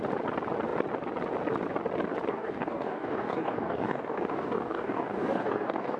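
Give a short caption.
Britânia Turbo B400 40 cm fan running at high speed: a steady rush of air from the blades, buffeting the microphone.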